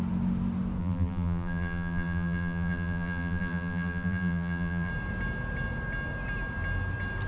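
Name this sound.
crossing bell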